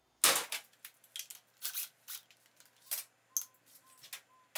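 A series of sharp knocks and clicks, about five spread over a few seconds, the loudest about half a second in.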